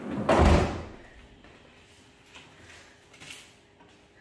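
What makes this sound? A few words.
freezer drawer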